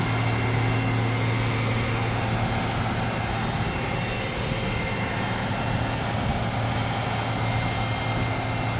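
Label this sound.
crop sprayer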